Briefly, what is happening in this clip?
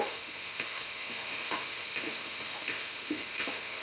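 Chopped onion sizzling as it fries in hot oil in a pan.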